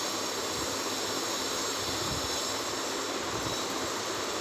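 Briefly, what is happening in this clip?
Steady rushing hiss with a few soft, low thumps from hands working paper against the table.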